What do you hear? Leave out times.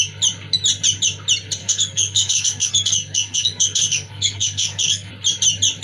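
Fledgling sooty-headed bulbul (kutilang) chicks calling without pause.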